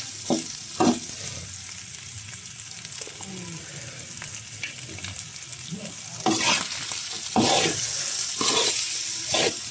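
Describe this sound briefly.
Goat meat and liver frying in a two-handled metal pan, stirred and scraped with a slotted metal spatula.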